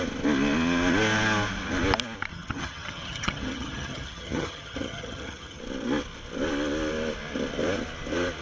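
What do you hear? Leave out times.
KTM 200 two-stroke enduro motorcycle engine revving up and down over and over as it is ridden along a rough woodland trail, with clattering knocks from the bike over the bumpy ground.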